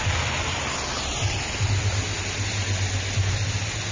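Artificial fountain's water splashing, a steady hiss, with an uneven low rumble underneath.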